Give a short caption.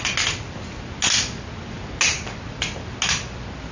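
EOS Serpent balisong (butterfly knife) being flipped, its titanium handles and blade clacking together in a string of sharp, irregular clicks: the low-end titanium thud that marks this knife as a good-sounding balisong.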